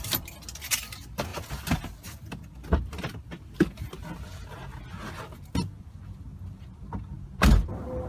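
Car keys jangling and small clicks and rustles as the key is pulled from the ignition and a cardboard pizza box is handled in the car, then one loud thump of a car door shutting about seven and a half seconds in.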